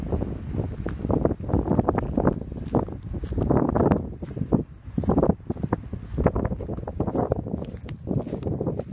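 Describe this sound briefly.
Wind buffeting the microphone.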